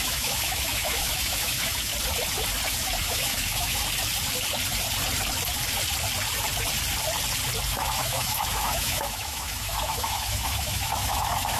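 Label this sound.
bamboo splitting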